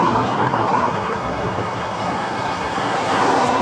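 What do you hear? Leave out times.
City buses passing close by: engine and tyre noise that swells and eases as one bus moves off and an articulated bus comes past.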